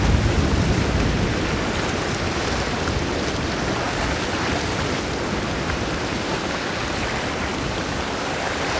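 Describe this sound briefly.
Wind buffeting the microphone over the steady wash of waves and boat wake. A few short thumps come in the later part.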